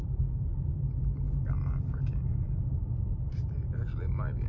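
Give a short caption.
Car cabin sound while driving at speed.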